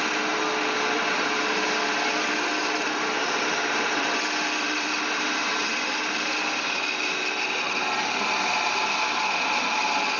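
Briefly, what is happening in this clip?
Tormach 1100 CNC mill with a Duality lathe attachment turning a wooden spindle: a steady high machine whine over the hiss of the tool cutting the spinning wood.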